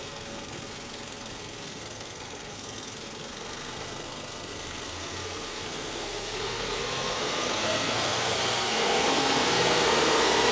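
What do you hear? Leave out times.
Subaru Legacy Touring Wagon 2.5i's EJ25 flat-four boxer engine idling, heard at the open engine bay.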